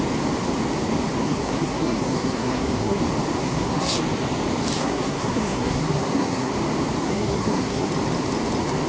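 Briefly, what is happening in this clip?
Waterfall and river rapids rushing in a steady, unbroken roar of water.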